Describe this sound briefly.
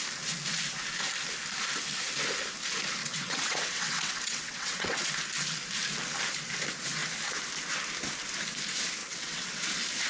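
Footsteps crunching irregularly through forest-floor litter while walking and climbing.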